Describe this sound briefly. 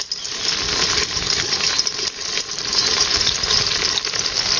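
A pot full of live freshwater field crabs crawling over one another, a dense steady crackling and scratching of legs and shells against the steel and each other.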